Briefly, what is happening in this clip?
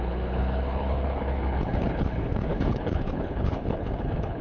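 Suzuki Burgman 650 maxi-scooter's parallel-twin engine running under way, with wind rushing over the microphone.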